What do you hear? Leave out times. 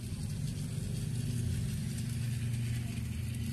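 Battery-operated toy steam train running around its plastic track, its small motor and gears whirring steadily.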